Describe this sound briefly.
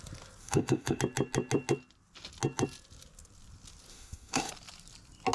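A knife chopping on a cutting board.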